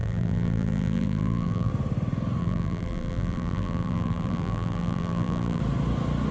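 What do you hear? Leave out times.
Motorcycle engine running while riding, its pitch climbing as it accelerates.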